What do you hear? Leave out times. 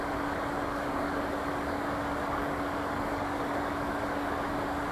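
Steady background hiss with a constant low hum underneath, unchanging throughout, with no other sounds.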